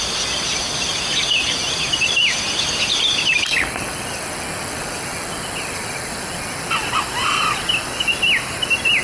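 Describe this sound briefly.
Forest ambience: insects droning steadily at a high pitch, with birds giving many short chirps.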